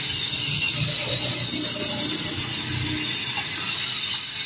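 Car-wash equipment running: a steady hiss with a high, even whine, from the pressure-washer water spray and the wet/dry vacuum.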